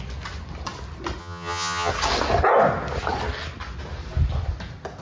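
Two Dobermans play-fighting, with a loud bark-like growl about halfway through and short scuffling clicks on a wood floor. A dull thump follows about two seconds later.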